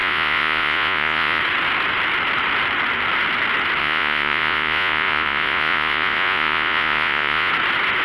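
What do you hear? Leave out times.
Dirt-track race car engine running hard at racing speed, picked up by an onboard camera on the car, a loud, steady, unbroken noise.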